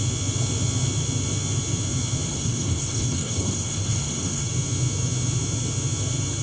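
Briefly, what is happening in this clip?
A small liquid-circulation pump and an ultrasonic transducer run together in a water tub, making a constant hiss with several high steady tones over a low hum. Nothing starts, stops or changes.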